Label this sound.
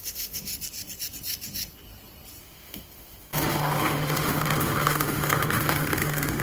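electric motor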